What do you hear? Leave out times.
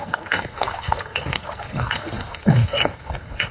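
Hand-held stone knocking and cracking grilled sea snail shells against rock.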